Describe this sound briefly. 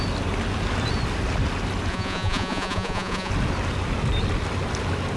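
Seawater running and washing through a channel between shore rocks, a steady rushing.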